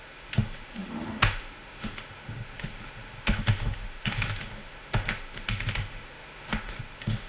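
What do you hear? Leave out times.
Typing on a computer keyboard.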